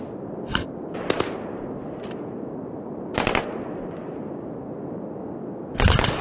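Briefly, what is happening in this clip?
Small-arms gunfire: single shots and quick bursts of two or three, spaced irregularly, with a few louder shots trailing off in a long echoing rumble.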